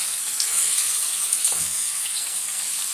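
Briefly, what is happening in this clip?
Sliced onions frying in a pan of hot oil.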